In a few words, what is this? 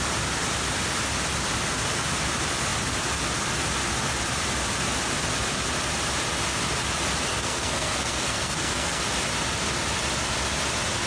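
waterfall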